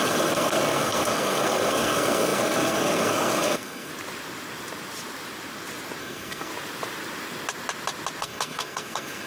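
Meatballs sizzling in a frying pan, a steady hiss that cuts off abruptly about three seconds in. Then a quieter background, with a quick run of sharp clicks, about six a second for two seconds, and one louder click near the end.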